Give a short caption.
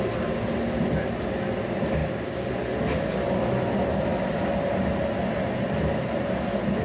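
Tram running, heard from inside the passenger saloon: a steady rumble of wheels on rail.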